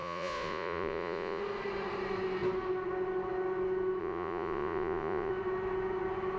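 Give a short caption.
Ferrari 458 Spider's 4.5-litre naturally aspirated V8 pulling up through a gear, heard from the open-roofed cabin and echoing off the tunnel walls.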